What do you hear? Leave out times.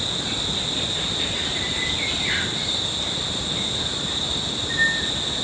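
A steady, high-pitched chorus of insects in native forest, unbroken throughout. A few short bird chirps are scattered over it.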